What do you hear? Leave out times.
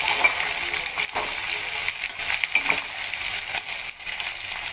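Sliced onions frying in hot oil in a metal wok, a dense steady sizzle, with a spatula scraping and stirring them around the pan.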